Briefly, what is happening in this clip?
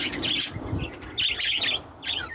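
A flock of budgerigars chirping and chattering in an aviary.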